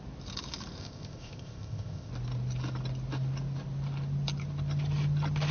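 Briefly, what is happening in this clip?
Close-up eating sounds: chewing and biting into fried chicken fingers and crinkle-cut fries, with many small crunches and clicks.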